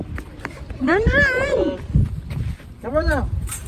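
Two drawn-out, high-pitched wordless calls from a child's voice: the first about a second in, long and wavering up and down, the second a shorter rise-and-fall near three seconds.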